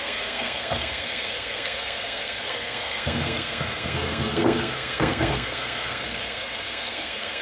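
Celery and onion sizzling steadily in olive oil in a stainless sauté pan, with two short knocks about four and a half seconds in.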